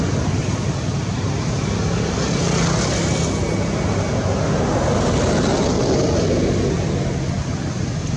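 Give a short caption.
Road traffic.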